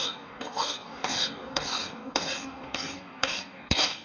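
A metal spoon scraping ghee-roasted gram flour out of a steel kadhai into a steel bowl, then stirring it into roasted semolina. It goes in repeated scrapes about twice a second, with two sharp clinks of metal on steel near the end.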